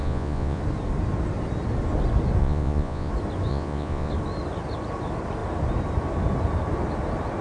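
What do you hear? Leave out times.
Boeing 777-200 jet engines at take-off thrust, heard as a distant steady rumble that grows louder.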